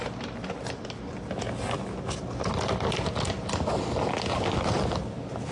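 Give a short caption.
Clear plastic packaging crinkling and rustling as it is handled and opened.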